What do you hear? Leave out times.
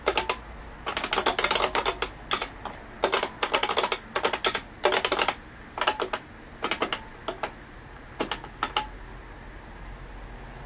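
Typing on an IBM 5251 beam spring keyboard.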